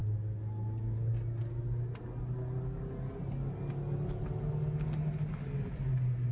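Ford Focus SVT's 2.0-litre four-cylinder engine pulling the car along at around 3,000 to 4,000 rpm, heard from inside the cabin with road noise. The engine note climbs, then drops a little about five and a half seconds in.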